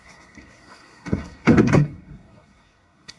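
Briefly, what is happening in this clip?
A deer carcass is heaved up and dropped, landing with heavy thuds.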